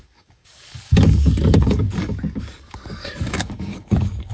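Handling noise as things are shifted about in a cupboard under a sink, close to the microphone: a sudden bump a little after half a second in with a rumble that fades over a couple of seconds, then a second, smaller bump near the end.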